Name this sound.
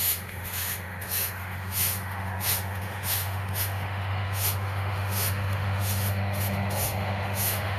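broom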